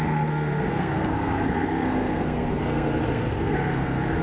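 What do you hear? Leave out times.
Ducati 1299 Panigale's Superquadro V-twin engine running under the rider while riding, with steady wind rush. The engine's pitch holds steady.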